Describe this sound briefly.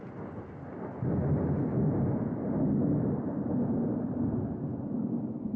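Deep rumble of thunder.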